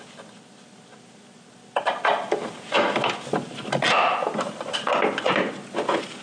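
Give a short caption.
Steel lift shackle and its bolt clinking and knocking against the frame's spring-hanger bracket as they are fitted.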